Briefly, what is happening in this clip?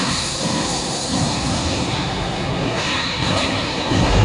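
Concrete block production line machinery running: a continuous mechanical rumble and clatter.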